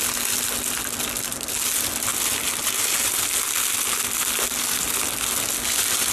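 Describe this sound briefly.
A clear plastic packaging bag crinkling and crackling as it is handled and tugged open, with many sharp crackles. A faint steady low hum runs underneath.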